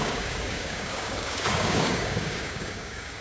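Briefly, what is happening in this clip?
Small waves breaking and washing up a sandy beach.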